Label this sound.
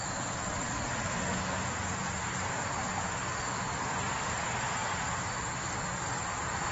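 insects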